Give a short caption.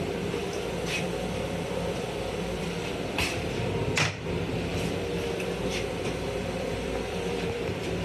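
Long Island Rail Road M7 railcar toilet flushing into its stainless bowl.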